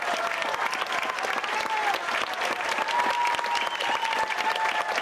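Audience applauding steadily, a dense patter of many hands clapping, with a few drawn-out voices calling out over it.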